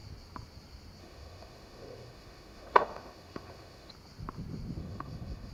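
Tennis serve on a hard court: a couple of faint ball bounces, then one sharp crack of the racket striking the ball about two and a half seconds in.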